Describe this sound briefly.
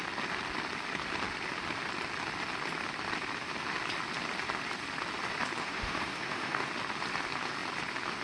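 Heavy rain falling steadily, a dense even hiss dotted with many sharp individual drop impacts.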